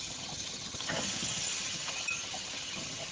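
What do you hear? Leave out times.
Marinated raw chicken wings sizzling as they are laid on a hot grill grate with tongs.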